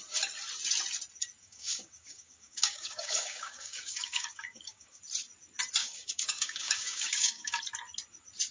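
Wet rice being ground in a hand-turned stone grinder: the stone pestle scraping and crunching against the stone basin in uneven strokes, with wet clicks.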